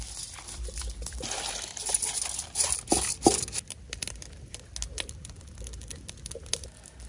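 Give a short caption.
Water and washed rice sloshing in a steel bowl.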